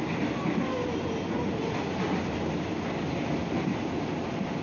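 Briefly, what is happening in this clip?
KRL Commuter Line electric train running at speed, heard from inside the carriage: a steady running noise of steel wheels on the rails.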